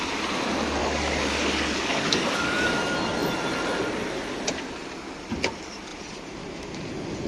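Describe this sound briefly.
71-619 tram pulling away from the stop and passing close by on snowy track.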